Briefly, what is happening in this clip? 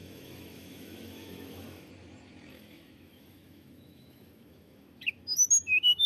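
Male hill blue flycatcher (tledekan gunung) singing in three phrases of quick, high, flute-like whistled notes and trills.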